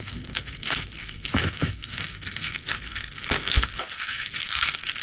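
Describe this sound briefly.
Plastic bubble wrap crinkling and crackling as it is pulled off a small heavy stone cube by hand, in many irregular crackles.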